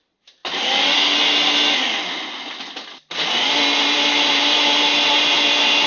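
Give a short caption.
Ninja single-serve blender blending a protein shake with ice.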